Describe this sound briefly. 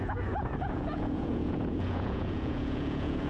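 ATV engine running steadily under way, with heavy wind rumble on the microphone.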